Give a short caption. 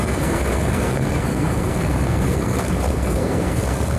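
Engines of many motorcycles running at low speed in slow, crowded traffic, a steady low sound with no single event standing out.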